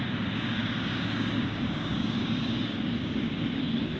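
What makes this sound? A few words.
jet engine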